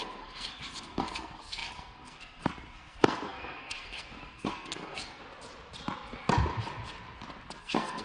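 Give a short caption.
Tennis rally on an indoor hard court.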